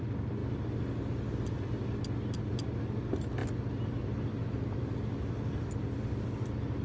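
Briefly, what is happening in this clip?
A steady machine hum with several held tones throughout, and now and then a sharp clink as metal hand tools such as pliers and pincers are picked up and set down on a workbench.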